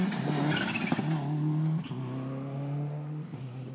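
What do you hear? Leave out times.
Subaru rally car's flat-four engine accelerating hard past at full throttle.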